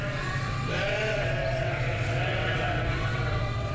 This is the sound of the lambing barn in which the ewes and their lambs are currently being kept. It is full of recently born lambs and ewes, and pregnant ewes who are about to have their lambs.